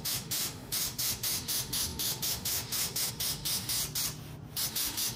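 Pistol-grip garden hose nozzle spraying a fine mist of water over seed trays, a hiss that comes in quick, even pulses, about four or five a second. The pulses fade out just before the end.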